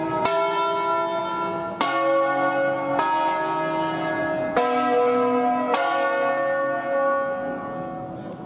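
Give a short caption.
A five-bell Ambrosian peal of bronze church bells, cast by the Barigozzi brothers and tuned in B, swinging in their wheels and rung by rope.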